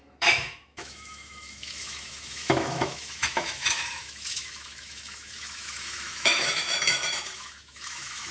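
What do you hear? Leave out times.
Kitchen tap running into a stainless steel sink as a plate and cutlery are rinsed under the stream, with clinks and clatters of dishes and silverware.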